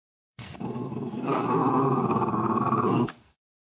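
A dog growling for about three seconds, starting about half a second in, building, then cutting off abruptly.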